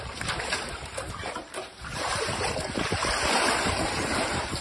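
Floodwater sloshing and splashing as people wade through it on foot, with a louder rush of sloshing about halfway through.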